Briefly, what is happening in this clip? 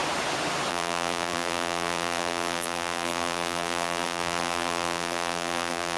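Woodland stream rushing and splashing over rocks and small falls, a steady even rush of water.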